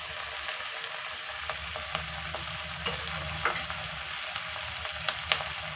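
Diced onion, green capsicum, carrot and tomato sizzling in a pan while being stirred, a wooden spatula scraping and knocking against the pan now and then.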